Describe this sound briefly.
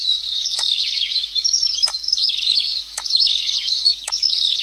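Steady background chorus of many small birds chirping.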